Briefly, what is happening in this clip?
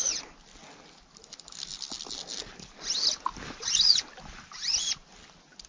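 Fly-fishing tackle while a hooked cutthroat trout is played in. Fly line is stripped in with short, repeated zips.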